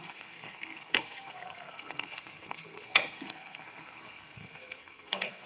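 A pot of vegetables with sweet potato leaves sizzling steadily while a spoon stirs them. The spoon knocks sharply against the stainless steel pot three times, about two seconds apart, the middle knock the loudest.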